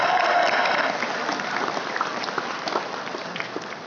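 Audience applauding, loudest at first and thinning out into scattered individual claps toward the end.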